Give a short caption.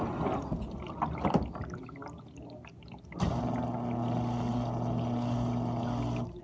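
GE dishwasher washing: water spraying and sloshing inside the tub.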